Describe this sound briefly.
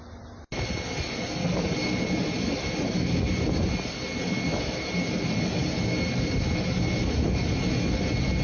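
Jet airliner's engines running as it moves through standing floodwater, throwing up spray.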